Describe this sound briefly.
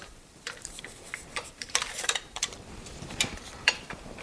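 Irregular metal clicks and clinks as a motorcycle rear shock absorber's spring and fittings are handled and fitted together in a bench vise.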